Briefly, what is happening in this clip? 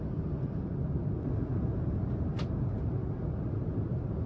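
Steady cabin noise of an Airbus A330-900neo in cruise, a low rumble of airflow and its Rolls-Royce Trent 7000 engines heard from an economy seat.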